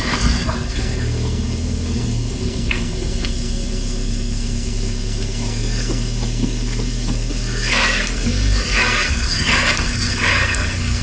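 Steady low rumble of a moving road vehicle, with a few short bursts of higher sound about two-thirds of the way through.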